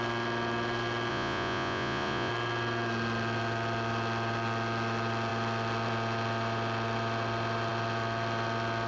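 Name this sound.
model airplane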